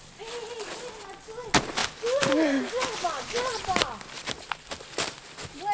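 Footsteps crunching on dry fallen leaves and twigs, with several sharp snaps, under a quiet talking voice.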